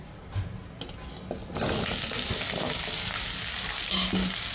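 Cubed bottle gourd going into hot oil in a nonstick pan. After a few faint clicks, a steady sizzle starts suddenly about two seconds in, with scattered scrapes and a louder knock near the end.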